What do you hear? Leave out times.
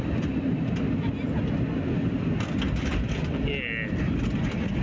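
Loud steady roar inside a jet airliner's cabin as it touches down and rolls out along the runway.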